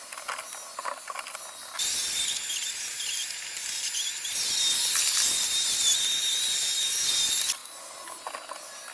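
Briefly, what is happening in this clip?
Roomba 870 robot vacuum at work, its sound fast-forwarded into a rapid clatter of clicks over hiss.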